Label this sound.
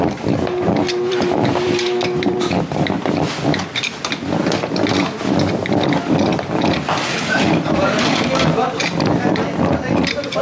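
voices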